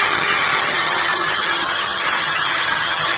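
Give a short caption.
Electric orbital sander sanding a painted wooden door.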